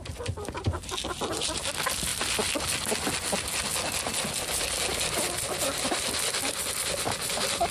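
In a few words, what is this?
rooster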